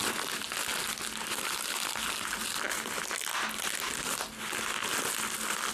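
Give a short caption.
Plastic bubble mailer crinkling and crackling continuously as hands tear it open and pull out the bubble-wrapped contents.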